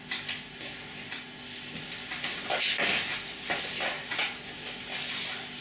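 A person getting up from a kneeling position on a tiled floor: a series of short rustles, scuffs and knocks from tracksuit fabric and slide sandals on the tiles, loudest about three seconds in.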